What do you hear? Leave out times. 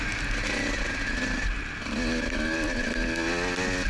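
Dirt bike engine heard from the rider's seat as it rides a wet trail.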